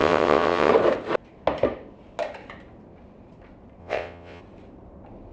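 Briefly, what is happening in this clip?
Kitchen food-prep sounds: scattered knocks and clatter of bowls and utensils, and a stretch of running tap water while peeled onions are rinsed at the sink.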